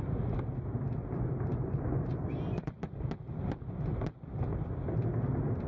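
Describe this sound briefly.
Aerial fireworks display.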